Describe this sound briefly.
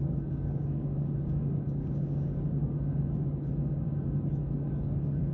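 Airbus A320-200 passenger cabin at a window seat: the jet engines and airflow give a steady drone with a strong low hum, holding level throughout.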